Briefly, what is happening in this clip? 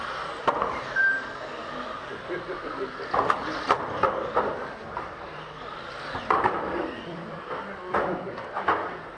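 Electric 1/12-scale GT12 RC cars racing on an indoor carpet track.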